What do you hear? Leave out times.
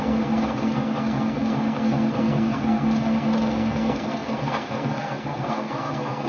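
Bambu Lab P1S 3D printer running a print with its enclosure door closed and no sound damping, laying down gyroid infill with fast moves and many direction changes. A steady mechanical hum with several motor tones.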